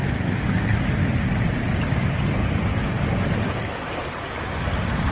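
The swift, muddy Gila River, running high after rain, makes a steady rushing flow with a low rumble underneath. It dips a little about three and a half seconds in.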